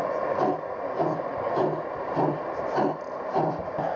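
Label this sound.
model steam locomotive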